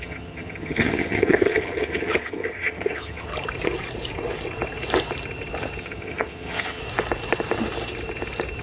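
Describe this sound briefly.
Rustling and scattered light knocks of a person moving through grass and handling a bamboo fish trap.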